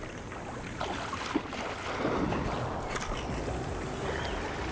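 Surf breaking and washing up the sand in a loud, steady hiss, with wind buffeting the microphone and a few short crashes of water.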